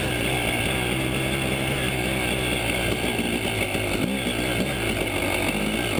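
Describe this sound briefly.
KTM 300 EXC two-stroke single-cylinder enduro engine under way, its pitch rising and falling again and again as the throttle is opened and closed and the gears change.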